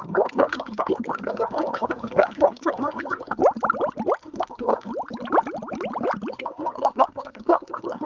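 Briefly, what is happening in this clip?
Water bubbling.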